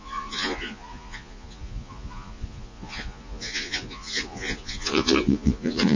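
A dog making short, faint sounds, which grow busier and louder in the last second or two.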